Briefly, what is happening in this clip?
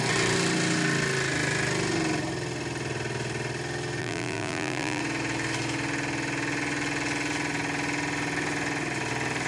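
Microcosm M1 double-acting marine steam engine running fast on steam, a steady rapid mechanical chatter.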